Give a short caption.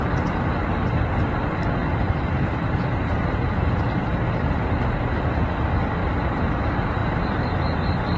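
Steady low outdoor rumble, even throughout.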